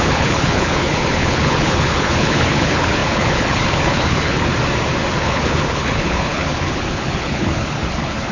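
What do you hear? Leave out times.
Hurricane wind and driving rain.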